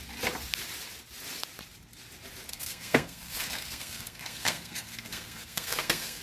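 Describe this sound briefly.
Clear plastic packaging film crinkling and rustling as it is pulled off a screen door frame and bunched up by hand, in irregular bursts. A few sharp clicks come through.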